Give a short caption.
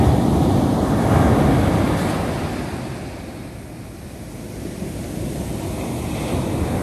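Small waves breaking on a sandy beach and washing up the shore.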